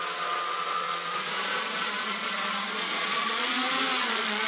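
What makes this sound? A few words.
quadcopter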